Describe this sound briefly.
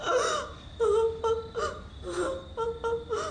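A woman whimpering and sobbing in short, wavering, high-pitched cries.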